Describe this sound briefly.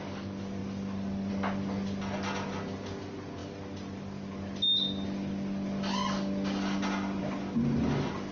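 Hydraulic elevator car running with a steady hum from its pump motor.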